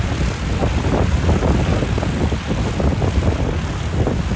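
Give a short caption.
Strong wind buffeting the microphone over the running engine and propeller of an Aviat Husky light taildragger taxiing past.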